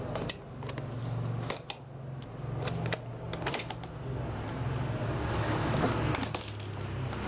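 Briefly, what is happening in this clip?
Sharp clicks and snips of a small cutter cutting the ties on a plastic lattice basket, the hard plastic rattling as it is handled.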